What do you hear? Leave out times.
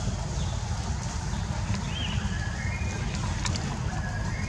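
Outdoor forest ambience: about four short chirping animal calls, some arching and some stepping up in pitch, with a few light clicks. A steady low rumble and a high hiss run underneath.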